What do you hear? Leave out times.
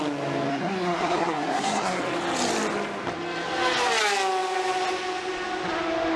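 Several endurance race cars (WEC prototypes) passing in a group, their engines loud and dropping in pitch in quick repeated steps as they shift down, one car after another.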